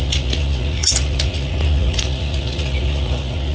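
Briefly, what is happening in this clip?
Degu gnawing and chewing food held in its paws: small, irregular crunching clicks with a few sharper cracks, over a steady low hum.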